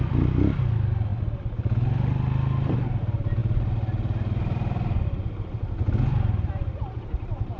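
Motorcycle engine running steadily at low revs as the bike rolls slowly along at walking pace.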